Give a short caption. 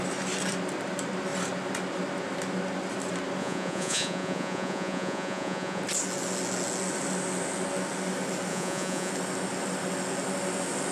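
TIG welding arc fusing the seams of steel brake brackets in short runs: each run starts with a sharp click as the arc strikes and goes on as a steady high hiss, stopping and restarting a few times. A steady hum runs underneath.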